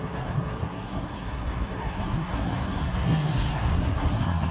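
Engine running with a low rumble that swells between about two and a half and four seconds in, ending with one sharp click.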